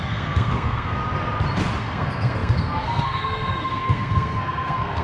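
Many rapid, irregular low thumps, with drawn-out squeaking tones that bend slightly in pitch through the middle and second half.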